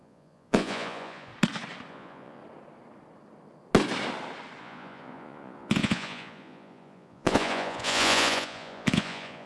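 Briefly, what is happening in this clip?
Fantasy Fireworks "Vengeful Texan" consumer firework cake firing a string of loud shots, about a dozen over the half-minute, some in quick pairs.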